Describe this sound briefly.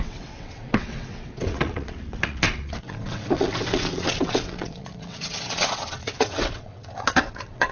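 Damp gym chalk being pressed, squished and scraped, with dense crunching and crackling.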